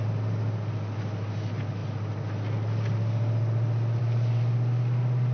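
Car engine running steadily, heard from inside the cabin as a low drone over road noise, rising slightly in pitch about two and a half seconds in.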